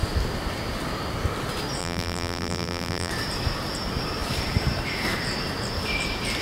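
Steady high-pitched drone of forest insects, with faint scattered ticks and rustles.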